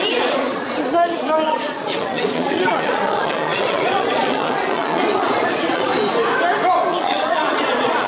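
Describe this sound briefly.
Many people talking at once in a large hall: a steady chatter of overlapping voices with no single speaker standing out.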